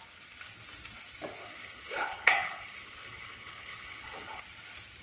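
Pepper, cumin and garlic paste sizzling in ghee in a non-stick wok while a metal ladle stirs and scrapes it. The ladle clinks sharply against the pan once, about two seconds in.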